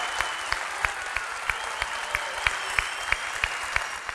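Audience applauding, with a regular beat of claps about three a second running through the general clapping.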